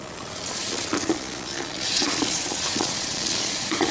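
Butter sizzling as it melts into hot caramelised nuts in a stainless saucepan. The sizzle builds from about halfway through, while a wooden spoon stirs and knocks against the pan several times. This is the final step of caramelising the nuts, once the sugar has fully coloured.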